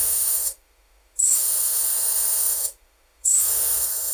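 Four brushless motors of an FPV racing quadcopter, propellers off and small tape flags on the shafts, spun up together from the ESCs just calibrated. They run in three short bursts of about a second and a half each, a high hissing whir that starts and stops abruptly, all four starting at the same time.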